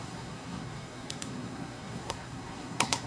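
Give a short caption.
Scattered light clicks and taps.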